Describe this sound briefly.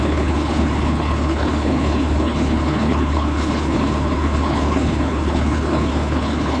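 Compact tractor engine running steadily as the tractor drives along slowly, heard up close from on the tractor.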